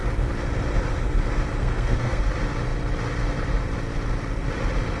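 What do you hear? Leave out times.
Motorcycle engine running on the move, with steady wind and road rumble.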